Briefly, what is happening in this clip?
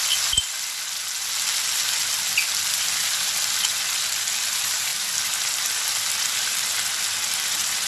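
Blended chili spice paste sizzling as it is sautéed in hot oil in a pan, a steady frying hiss.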